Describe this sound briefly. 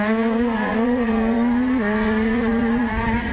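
Mobcross bike's small moped-based engine heard from on board, running hard at high revs at a fairly steady pitch. The pitch wavers down and back up as the throttle is eased and opened again.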